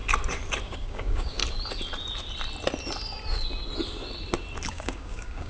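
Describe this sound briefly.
Close-up eating sounds of black pork curry and rice eaten by hand: wet chewing with crunches and lip smacks, many small clicks.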